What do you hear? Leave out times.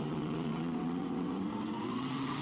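Minneapolis-Moline G-1000 pulling tractor's engine running hard at full load as it drags the weight sled.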